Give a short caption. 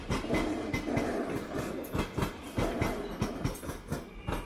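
A train running over rail joints and points, its wheels clacking in a dense, irregular series.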